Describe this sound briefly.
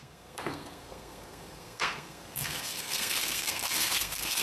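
Small hard objects being handled on a plexiglass sheet: a few separate sharp clicks and taps as the cut glass test tube is handled and set down.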